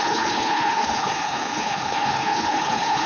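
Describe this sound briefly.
Portland 14-inch corded electric chainsaw with a 9-amp motor.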